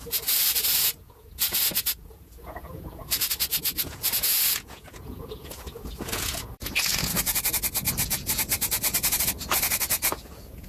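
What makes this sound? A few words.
spray paint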